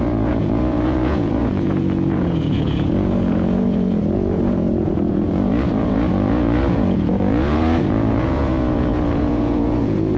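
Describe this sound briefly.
Four-stroke off-road vehicle engine running under throttle on a dirt trail, recorded from the rider's helmet.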